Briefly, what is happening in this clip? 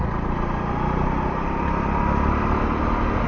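Hero Splendor motorcycle's small single-cylinder four-stroke engine running steadily while the bike is ridden, with a low rumble of road and wind noise.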